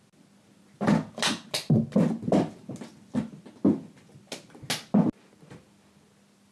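Hands clapped together like snapping alligator jaws: about a dozen sharp, loud claps in quick uneven succession, between about one and five seconds in.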